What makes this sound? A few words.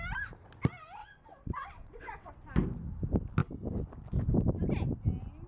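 basketball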